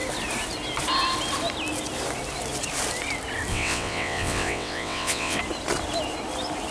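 Dawn chorus of songbirds: many short chirps and whistled phrases overlapping. There are a few sharp clicks.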